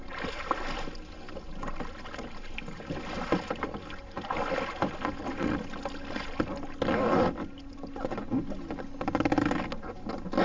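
Water splashing and sloshing around a swamped foldable plastic kayak as a person climbs aboard from the water over its end, with irregular knocks and rubbing from the hull.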